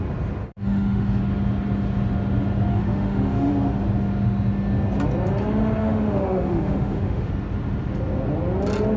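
Steady hum of a ship's deck machinery with wind on the microphone while a rescue boat is lowered on its davit, broken by a brief dropout about half a second in. Two drawn-out tones rise and then fall in pitch, around five and a half and eight and a half seconds in.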